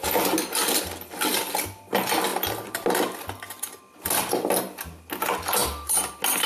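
Small objects clinking and rattling as hands rummage through a cluttered wooden bedside-table drawer, in quick irregular spells with brief pauses about one and a half and three and a half seconds in.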